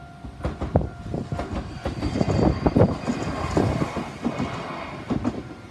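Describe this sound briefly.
A Shizuoka Railway electric train passes over a level crossing.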